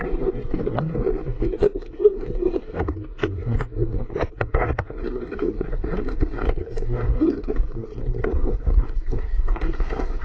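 Muffled underwater sound picked up by a submerged camera: a steady low water rush with a constant hum, broken by many sharp clicks and knocks, thickest in the first half.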